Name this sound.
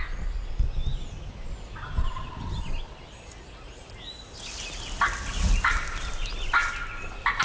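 turkey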